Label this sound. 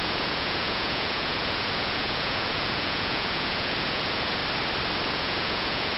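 static noise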